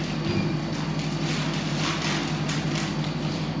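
Fine-tipped drawing pen scratching faintly on paper in short strokes as swirls are drawn, over a steady low hum.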